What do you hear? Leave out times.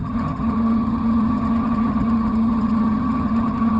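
Yamaha FZX250 Zeal's 250 cc inline-four engine running on the road, heard close from the front fender.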